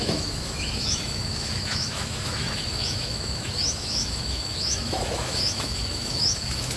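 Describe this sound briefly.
Steady high-pitched insect drone.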